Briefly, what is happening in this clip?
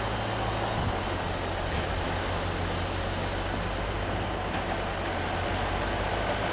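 Tractor's diesel engine running steadily as it pulls a silage wagon through standing corn.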